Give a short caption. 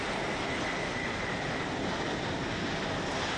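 Boeing 767-300 freighter's jet engines during touchdown and landing rollout: a loud, steady rushing roar.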